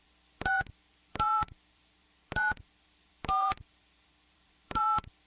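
Touch-tone telephone keypad being dialed: short two-note beeps, about one a second at uneven spacing, each keypress a different pair of tones, as a phone number is keyed in.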